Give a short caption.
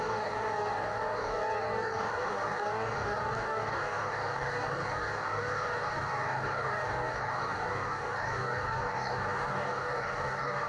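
Cheerson CX-20 quadcopter's brushless motors and propellers, heard from the onboard camera in flight: a loud, steady whirring drone whose pitch shifts slightly a few times as the motors adjust their speed.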